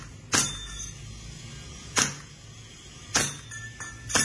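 Armorer Works VX9310 Glock 19 gas blowback airsoft pistol firing five shots at uneven intervals, each a sharp crack of the slide cycling.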